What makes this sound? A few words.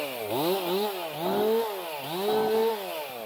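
chainsaw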